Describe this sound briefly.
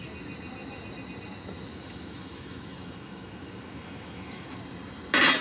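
A thin stream of hot water trickles into a paper drip-bag of ground coffee hung on a stainless steel cup, over a steady hiss.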